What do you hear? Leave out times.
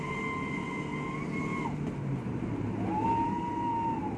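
Petrol engine of a Daihatsu Gran Max pickup heard from inside the cabin while driving, through a 'Srigala' whistle exhaust: a high howling whistle over the engine drone that rises and falls in three short swells.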